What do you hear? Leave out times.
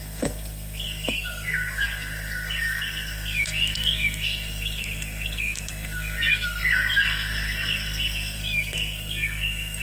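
Many small birds chirping in overlapping short calls.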